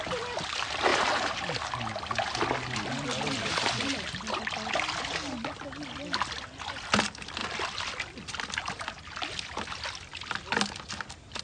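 Shallow muddy water sloshing and splashing as hands and legs move through it, groping for fish by hand, with many short irregular splashes.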